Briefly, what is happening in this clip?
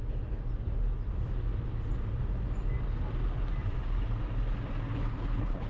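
Steady low rumble of wind and road noise on a GoPro HERO 12's microphone as the bicycle rolls along a paved street.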